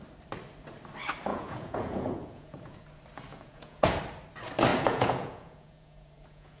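Scattered knocks and scraping, then a sharp thud about three and a half seconds in, followed by a rough rushing noise lasting most of a second. A low steady hum runs underneath.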